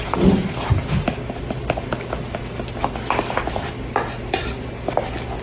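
A utensil clicking and scraping irregularly against a stainless steel mixing bowl as an egg and cornstarch batter is stirred by hand.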